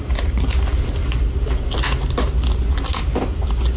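Thin plastic card sleeve crinkling and rustling as a trading card is slid into it. A run of short scrapes and clicks, loudest about three seconds in.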